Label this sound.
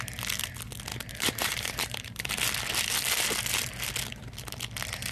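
plastic bag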